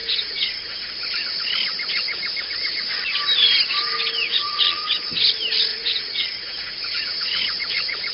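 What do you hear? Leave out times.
Looped nature ambience of many birds chirping and calling over a bed of insects.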